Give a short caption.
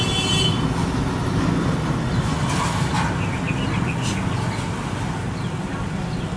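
Steady low background rumble.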